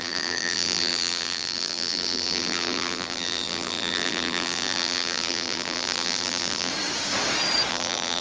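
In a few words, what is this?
freight train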